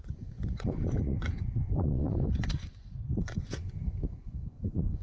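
Hand rummaging through a plastic tackle box of lures: hard baits clicking and rattling against the box's compartments in a string of short, irregular clicks, over a steady low rumble.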